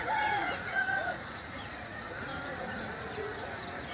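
A rooster crowing faintly once, in the first second and a half, over a low steady outdoor background.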